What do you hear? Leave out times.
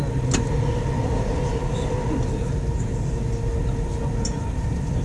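Inside a moving Dubai Metro train car: a steady low rumble of the train running along the track, with a constant whine over it.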